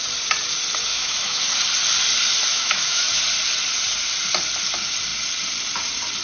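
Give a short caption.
Sautéed tomatoes, onion and ginger sizzling in a pot with a steady hiss. A spoon stirring them clinks sharply against the pot several times.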